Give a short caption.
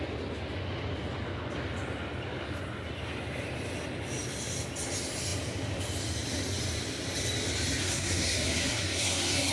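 Double-stack container cars of a freight train rolling past on a curve.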